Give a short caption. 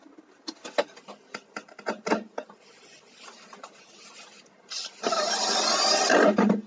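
A jigsaw being handled on a plywood tabletop, not running: scattered clicks and knocks.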